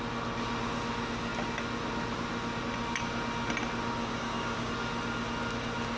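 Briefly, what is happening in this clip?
Steady mechanical hum of a fan or air-conditioning unit, with a handful of short, light metallic clicks and taps scattered through it as a wrench and the steel neck stem and triple tree are handled on the bench.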